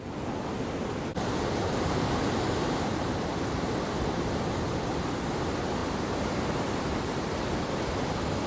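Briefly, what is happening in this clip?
The Kaveri River in flood, fast turbulent water rushing as a steady, even noise, swollen by a huge discharge from the KRS dam. Its tone shifts slightly a couple of times.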